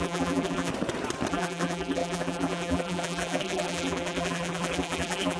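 Paintball markers firing in rapid, unbroken strings, many shots a second, keeping up steadily without a pause.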